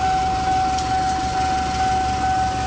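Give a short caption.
A loud, unbroken high-pitched tone, like a siren held on one note, runs over the low rumble of a KAI CC203 diesel-electric locomotive's engine.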